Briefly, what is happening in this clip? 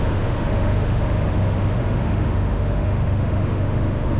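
A small fishing boat's engine runs steadily while the boat is under way, a low, even drone.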